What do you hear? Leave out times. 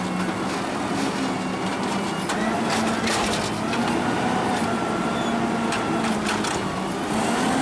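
Natural-gas automated side-loader garbage truck servicing carts: the engine runs with its pitch rising and falling as the hydraulic arm works, with repeated clanks and bangs of carts and trash.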